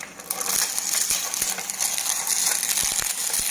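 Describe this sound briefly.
Meat grinder crushing ice cream cones.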